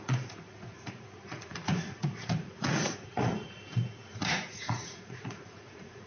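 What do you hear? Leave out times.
Clear plastic freezer-compartment door of a refrigerator being pushed and worked by hand: irregular sharp plastic clicks and knocks.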